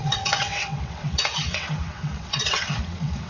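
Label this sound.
wok stirring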